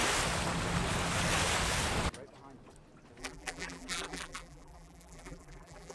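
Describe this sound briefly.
Splashing from a cobia thrashing in a landing net at the boat's side, with wind on the microphone and a steady low engine hum.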